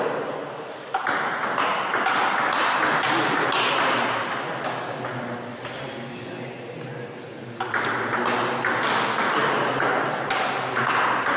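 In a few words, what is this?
table tennis ball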